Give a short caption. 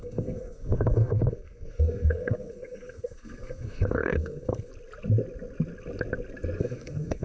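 Sea water heard through a camera held underwater: muffled sloshing and gurgling with irregular low bumps and knocks as the swimmer moves, over a faint steady hum.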